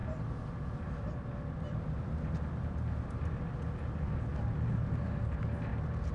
Soundscapes > Urban
AMBNaut-Summer Fort Morgan Ferry near Bow Afternoon with Passengers QCF Gulf Shores Alabama Zoom H1n
Bow of the Ferry between Dauphin Island and Fort Morgan, Alabama. Summer late afternoon, engines, passengers, seagulls, wind.
field-recording, seagulls, ferry, passengers, ship